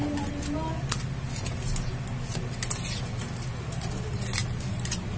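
Scattered sharp clicks and snips from hand work on a faucet repair, at irregular spacing over a steady low hum.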